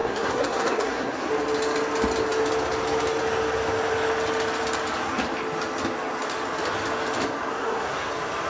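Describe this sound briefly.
Taurus Striker Mini robot vacuum running, its motor giving a steady whine over a hiss of suction, with scattered clicks and ticks as it drives across the floor and doormat.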